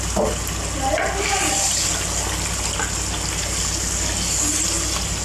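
Chicken karahi sizzling in oil and tomato masala in a nonstick wok on a gas burner while a wooden spatula stirs it, with a single knock about half a second in.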